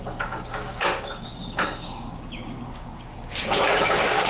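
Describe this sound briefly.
Standard Monarch garden tractor's single-cylinder engine running on a cold start.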